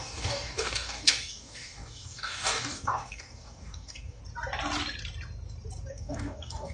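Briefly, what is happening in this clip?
JCB backhoe loader's diesel engine running, with irregular crunches and rattles of broken brick and metal debris on a demolition site.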